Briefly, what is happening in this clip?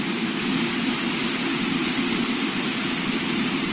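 Steady rush of the waterfall at Brooks Falls, the river pouring over the ledge, picked up by a livecam microphone.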